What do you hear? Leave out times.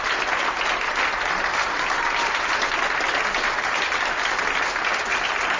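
Audience applauding, a steady wash of clapping that holds throughout.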